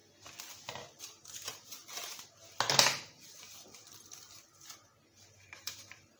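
Plastic cling film crinkling and rustling as it is stretched and pressed around the rim of a bowl of dough, in short scattered bursts with one louder burst about three seconds in.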